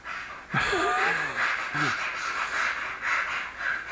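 A woman laughing under her breath, stifled behind her hands, starting about a second in and going on in uneven gasps.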